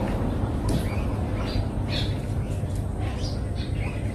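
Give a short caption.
Birds chirping: many short, high chirps scattered throughout, over a steady low hum.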